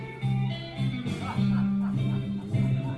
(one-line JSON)
{"title": "The square in front of Confucius temple 孔廟前廣場 - Activity host talking and singing outdoor", "date": "2014-06-28 16:48:00", "description": "Activity host talking and singing outdoor. 戶外歌唱與主持聲", "latitude": "22.99", "longitude": "120.20", "altitude": "20", "timezone": "Asia/Taipei"}